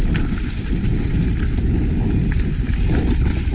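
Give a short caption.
Mountain bike rattling and knocking over rough dirt trail at speed, with wind rumbling on the microphone and many sharp clicks from the bike.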